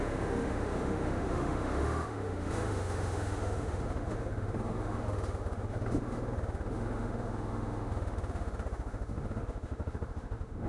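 ATV engine running under way along a rough dirt trail. The engine note drops about one and a half seconds in as the throttle eases, then holds steady.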